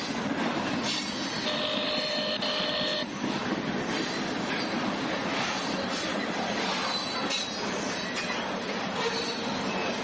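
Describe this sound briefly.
Freight train of flatcars loaded with trash containers rolling past close by: a steady din of steel wheels on rail and rattling cars.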